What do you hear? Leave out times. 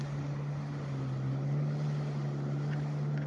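Jet ski engine running at speed with a steady drone.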